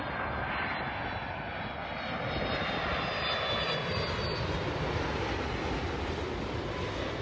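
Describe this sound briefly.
Delta Boeing 767's jet engines on landing approach, growing steadily louder as the airliner comes in low overhead, with a high whine that slides down in pitch as it passes. Gusts of wind buffet the microphone now and then.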